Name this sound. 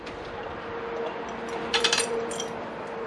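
glass jar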